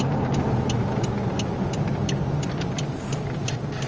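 Toyota's turn-signal indicator ticking about three times a second inside the cabin, over the low, steady hum of the engine, as the car waits to turn left.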